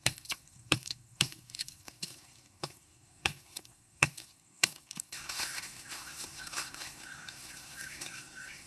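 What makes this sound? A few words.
knocking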